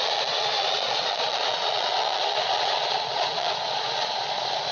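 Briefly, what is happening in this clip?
Uniden CB transceiver scanning the channels, its speaker giving a steady static hiss from empty channels.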